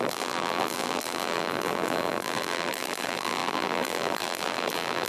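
Badminton rackets striking the shuttlecock in a rally: sharp hits about a second apart, the loudest two near the end, over steady background noise.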